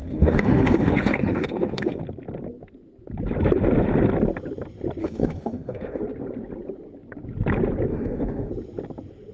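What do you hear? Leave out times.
Scuba diver breathing through a regulator underwater.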